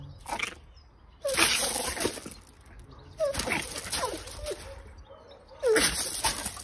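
A small dog yapping in short high-pitched bursts, three or four times about two seconds apart, each with a rush of noise.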